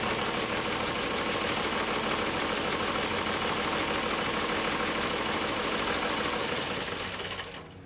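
Oliver tractor engine running loud while working the front loader. It drops to a much quieter run about seven and a half seconds in, with a single sharp click just after.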